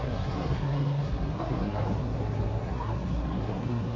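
Steady low rumble of city street traffic with a vehicle engine running close by, and faint voices of people nearby.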